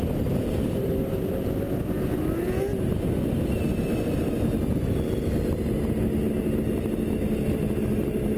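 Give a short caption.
Yamaha SRX 700 snowmobile's three-cylinder two-stroke engine with a loud racing can exhaust, running under way.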